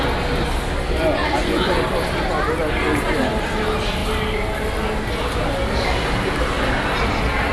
北投站 Beitou, Taipei City - below of the MRT track